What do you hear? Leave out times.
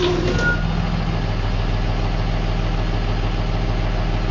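Vehicle engine idling steadily.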